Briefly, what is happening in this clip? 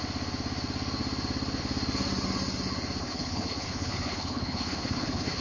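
Sawmill band saw running steadily while mahogany is fed through it and ripped into planks.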